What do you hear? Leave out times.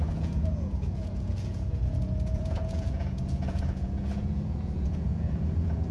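Interior sound of a Mercedes-Benz OC500LE bus under way, from inside the passenger cabin: its compressed-natural-gas engine and ZF six-speed automatic drivetrain give a steady low drone whose note changes a few times.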